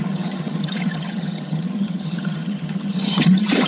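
A feeder being reeled in across the river surface, splashing several times in quick succession near the end after a quiet stretch.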